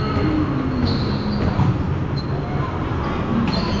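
Volleyball rally in a large gym: a few sharp ball contacts, short high sneaker squeaks on the court floor and faint players' voices, over a steady low rumble of the hall.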